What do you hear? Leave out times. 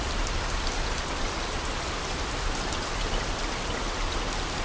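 Steady rain, a dense even hiss scattered with small drop ticks.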